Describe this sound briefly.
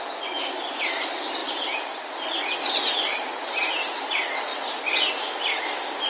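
Small birds chirping and twittering over and over, many short quick calls, over a steady haze of outdoor background noise.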